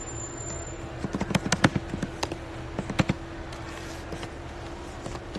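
Scattered light clicks and taps, in two short clusters about one and three seconds in with a few fainter ones after, over a faint steady hum.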